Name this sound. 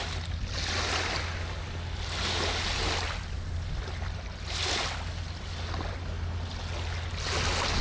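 water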